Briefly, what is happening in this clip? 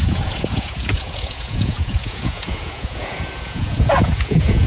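Water from a garden hose hooked to a sterndrive trickling and splashing steadily.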